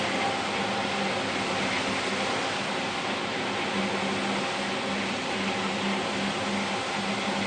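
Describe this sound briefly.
Double-brush manual carpet washing machine running steadily, its motor and rotating brushes making a continuous hum and hiss.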